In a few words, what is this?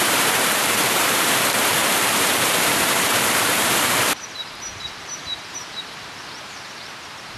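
stream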